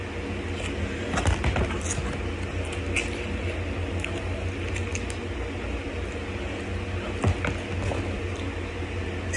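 Crinkling and squishing of small sauce packets being squeezed over a fried chicken sandwich, with a few sharp crackles about a second in and another near the end, over a steady low hum. A short sip through a straw comes at the very end.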